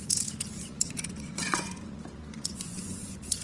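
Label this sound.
spray paint can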